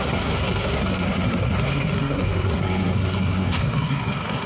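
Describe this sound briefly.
Isuzu Panther diesel engine idling steadily while still cold, not yet at running temperature.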